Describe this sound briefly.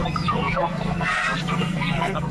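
A flock of domestic chickens clucking and cheeping, many short falling calls overlapping without a break.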